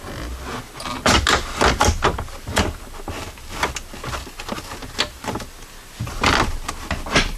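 Plastic center console of a Jeep Cherokee XJ being slid back into place: a series of plastic knocks, clunks and scrapes as it is fitted, in a cluster about a second in and again about six seconds in.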